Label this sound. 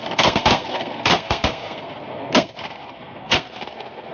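shotgun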